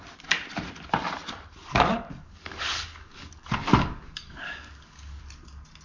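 Small cardboard boxes being handled and set down in a foam-lined carton: scraping and rustling of cardboard, with two dull knocks about two and four seconds in.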